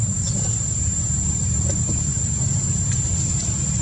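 A steady, high-pitched drone of insects in the forest, with a steady low rumble underneath and a few faint ticks.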